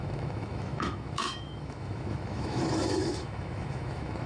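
A plastic ladle knocking twice against the rim of a clay cooking pot, two sharp taps close together about a second in, followed by a short soft scrape. A steady low hum runs underneath.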